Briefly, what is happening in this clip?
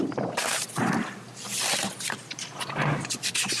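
Footsteps and irregular shuffling and handling knocks picked up by a courtroom lectern microphone as one lawyer leaves the lectern and the next steps up.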